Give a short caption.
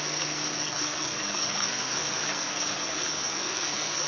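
Steady forest ambience: an even hiss like running water under one continuous high-pitched whine, with a faint low hum that comes and goes.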